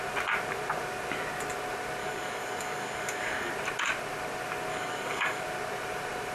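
A few isolated sharp clicks of a computer keyboard and mouse, the loudest about three and a half seconds in, over a faint steady background hum. The clicks come from copying code and pasting it into another program.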